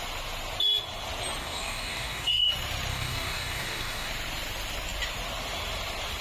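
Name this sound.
ambulance siren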